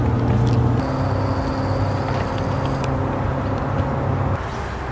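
Steady low mechanical hum, like a motor or engine running nearby. It shifts abruptly about a second in and drops in level near the end, with a few faint clicks over it.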